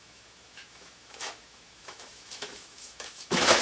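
Cardboard packaging being handled: a few faint taps and clicks, then a louder dry rustle for about half a second near the end as a hand reaches into a cardboard box.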